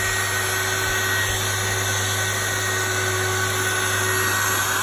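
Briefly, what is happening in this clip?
Small USB-powered keyboard vacuum running steadily on a laptop's USB power, its duster brush worked over the keys.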